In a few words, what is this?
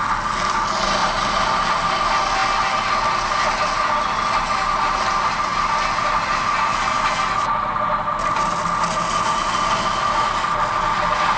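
machinery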